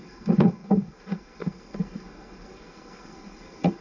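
Honeybees buzzing close to the microphone in short passes, loudest in the first second or so. A couple of knocks of hive equipment being handled, one at the start and one near the end.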